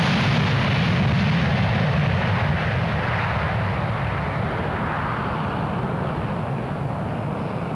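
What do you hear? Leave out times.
A fast train passing through a station.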